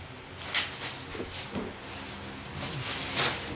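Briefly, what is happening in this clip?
A thin plastic bag crinkling and broken lobster shell pieces clicking as they are handled and tossed into it, in scattered short bursts over a steady low hum.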